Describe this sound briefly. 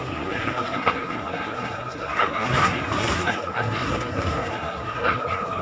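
Inside a moving coach bus: the engine runs under a steady low rumble of road noise and cabin rattle.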